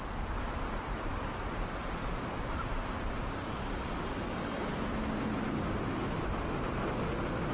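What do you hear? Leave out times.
City traffic noise from nearby roads, a steady rumbling hiss.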